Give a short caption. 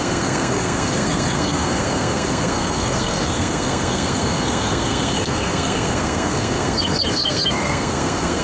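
Mountain river rushing steadily.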